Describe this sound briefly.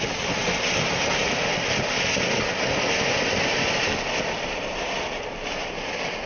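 Category F1 ground fountain firework.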